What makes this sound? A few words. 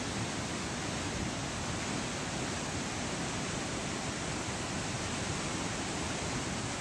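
waterfall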